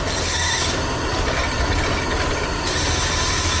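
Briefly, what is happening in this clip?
A John Deere forestry machine's diesel engine running steadily in the background.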